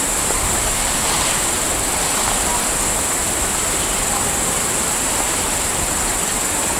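Crickets chirring steadily, a high-pitched continuous trill, with a single faint click near the end.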